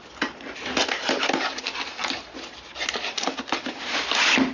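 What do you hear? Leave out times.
Cardboard box being opened and a fabric grill cover pulled out and unfolded: irregular rustling, scraping and tapping of cardboard and cloth, with scattered sharp clicks.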